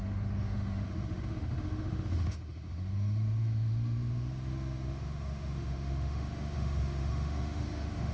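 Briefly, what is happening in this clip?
Yamaha four-stroke 200 hp outboard motor running steadily.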